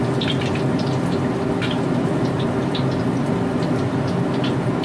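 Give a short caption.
Hot oil sizzling and crackling in a wok as pieces of salt-and-pepper fried chicken and basil leaves deep-fry, over a steady low hum.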